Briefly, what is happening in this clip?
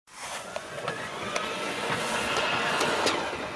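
Electric motor and gearing of a garden-railway diesel model locomotive whining as it runs, the pitch rising and falling in two swells, with scattered clicks and crackles.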